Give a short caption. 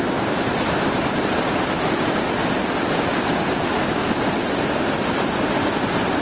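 Rushing water of the White Nile, a loud, steady rush with no break.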